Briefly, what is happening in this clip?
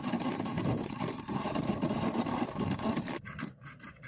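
Restored hand-cranked coil winding machine being cranked fast, its geared spindle spinning.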